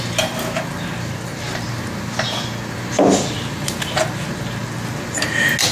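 Light metallic clicks and knocks of a vintage VW Bosch distributor being turned by its rotor and worked down into its crankcase port, with a louder knock about three seconds in and a sharp click near the end, over a low steady hum.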